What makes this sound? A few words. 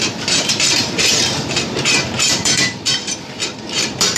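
wok cooking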